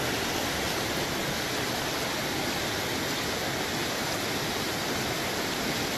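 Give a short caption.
Fast-flowing river rapids rushing over rocks, high and muddy with whitewater: a steady, unbroken rush of water.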